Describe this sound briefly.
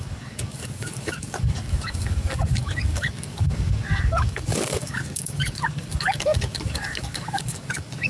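Grey francolins foraging on dry soil.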